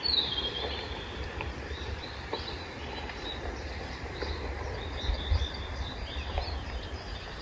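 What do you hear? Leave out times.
Mountain stream rushing over rocks.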